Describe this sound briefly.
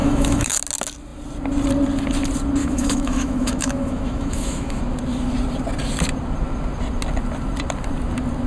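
The hard clear plastic box of an iPod Touch is handled and its lid lifted off: light scattered clicks and scrapes of plastic.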